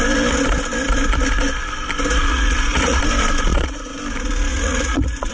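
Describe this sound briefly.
Enduro dirt bike engine running as the bike is ridden along a rough trail, its revs rising and falling with the throttle, with rattling and knocks from the bike over the rocky ground.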